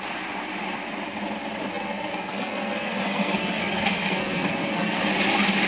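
Deutsche Reichsbahn three-cylinder express steam locomotive 03 1010 running through a station at speed with its train. Its rumble grows steadily louder as it approaches.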